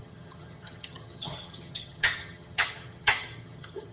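A person chewing a mouthful of roast lamb, heard as a run of about six short mouth-smacking clicks over the second half, roughly two a second.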